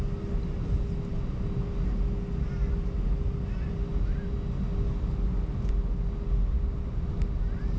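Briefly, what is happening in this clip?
Airliner cabin noise during taxi, heard from a window seat: the jet engines' steady low rumble with a constant mid-pitched drone running through it.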